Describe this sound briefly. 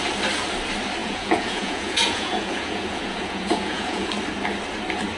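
Ginger, garlic and chilli paste sizzling in hot oil in a pan while a wooden spatula stirs it. A few sharp metal clinks.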